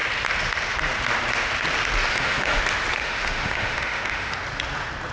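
Audience applauding, with one close pair of hands clapping steadily about four times a second above the rest; the applause thins out near the end.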